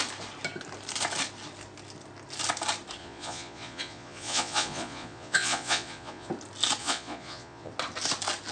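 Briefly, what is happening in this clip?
Knife dicing onions on a chopping board: short bursts of quick chopping strokes with brief pauses between them.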